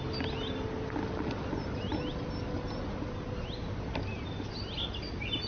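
Wild birds singing: scattered short, high chirps and falling whistles that grow busier near the end, over a faint steady background hiss.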